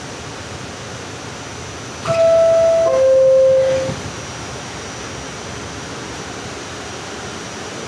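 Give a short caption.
R44 subway car's door-closing chime.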